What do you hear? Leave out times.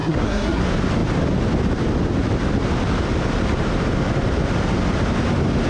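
Loud, steady wind rush on the microphone of a moving motorcycle, with the engine's drone faintly underneath.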